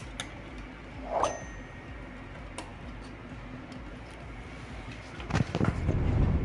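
Small clicks and taps of a steel screwdriver tip and a circuit board against a TV's sheet-metal back chassis as the board is pried loose. About one and a half seconds in, one tap rings briefly with a high metallic ping, and a cluster of louder knocks comes around six seconds in.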